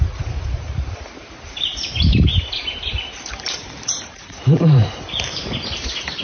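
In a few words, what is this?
birds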